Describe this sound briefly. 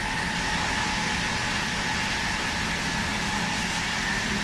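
A DB Class 101 electric locomotive under way, heard from the coach behind it: its ABB/Adtranz GTO traction inverter whines in steady high tones over the rolling rumble of the train.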